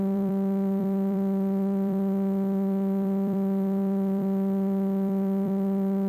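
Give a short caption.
Steady electrical hum in the audio line of a video playback with no signal: a low buzzy tone with a ladder of higher overtones that never changes. There is no programme sound, only the hum of the playback and capture chain.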